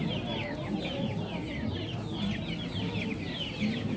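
Many caged chicks peeping nonstop, a dense stream of short, falling, high cheeps overlapping one another, over a low murmur of market voices.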